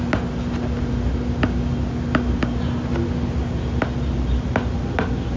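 Stylus tapping and clicking on a tablet screen while handwriting: about a dozen short, sharp, irregular taps, coming faster in the second half.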